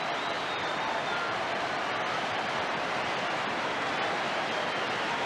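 Large football crowd cheering a home goal, a steady wall of noise from the terraces.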